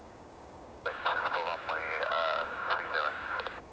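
Air traffic control radio transmission: a voice over a narrow-band radio channel, starting about a second in and stopping just before the end, over a steady low background rumble.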